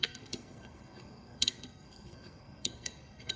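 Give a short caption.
Irregular light metallic clicks and clinks as gloved fingers handle a small rusty bolt and nut inside a vise body, over a steady low hum.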